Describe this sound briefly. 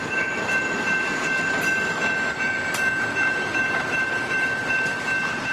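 Double-stack intermodal freight cars rolling past at close range, a continuous rumble and clatter of steel wheels on rail, with a steady high-pitched wheel squeal held throughout.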